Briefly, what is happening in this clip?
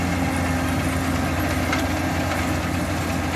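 New Holland tractor engine and Claas Rollant Uniwrap round baler-wrapper running together while baling hay, a steady mechanical drone.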